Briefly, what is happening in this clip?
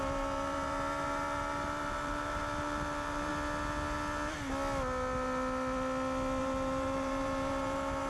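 Yamaha FZR250R's 249 cc inline-four engine running at high revs under way, its note rising and falling gently with the throttle, with wind rush.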